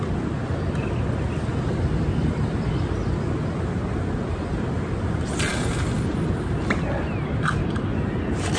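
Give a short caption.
Steady low outdoor rumble of wind.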